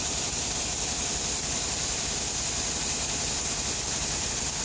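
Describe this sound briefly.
A sawmill engine running steadily at an even idle, with no change in speed or load.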